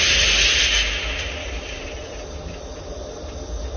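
Two vertical fog machines blasting jets of fog upward with a loud, steady hiss that stops about a second in.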